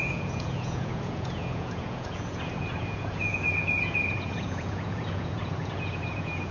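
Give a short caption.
Outdoor bird chorus.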